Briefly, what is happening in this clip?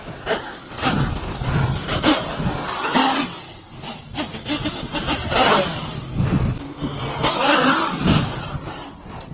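Electric RC truck's brushless motor whining up and falling away in a run of short bursts as it is driven on and off the throttle across grass.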